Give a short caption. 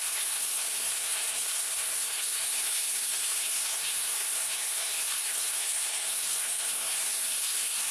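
Chopped onions sizzling in hot oil in a frying pan as they are stirred with a silicone spatula: a steady high hiss. The onions are being fried to a light brown.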